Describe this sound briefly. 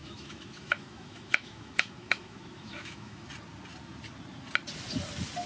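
Kitchen knife scraping the seeds and pith out of halved bitter gourd.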